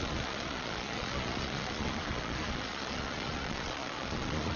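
Floodwater from a flash flood after heavy rain rushing fast and turbulent across a street: a steady, loud rushing noise.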